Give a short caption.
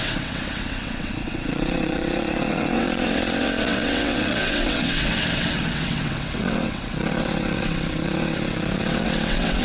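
Yamaha YZ250F dirt bike's four-stroke single-cylinder engine, heard from a helmet-mounted camera while riding a trail, repeatedly revving up through the gears and easing off. A few sharp knocks stand out over the engine.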